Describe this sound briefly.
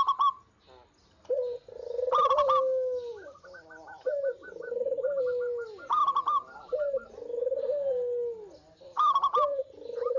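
Zebra dove (perkutut) singing loudly.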